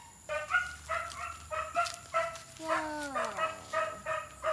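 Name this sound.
animal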